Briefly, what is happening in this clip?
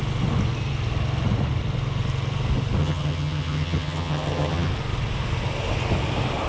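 AKT NKD motorcycle's small single-cylinder engine running steadily while riding at low city speed.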